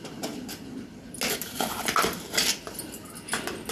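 Light taps, clinks and rustles of hands handling spice containers and utensils at a steel mixing bowl, clustered between about one and a half and three seconds in.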